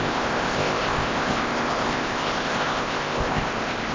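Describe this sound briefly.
Steady roar of a waterfall and rushing water.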